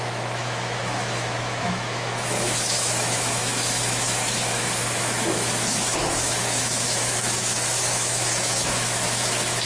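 Kitchen faucet turned on a little under two and a half seconds in, water running steadily into the sink and over something held under it, above a steady low hum. A knock sounds a little past halfway.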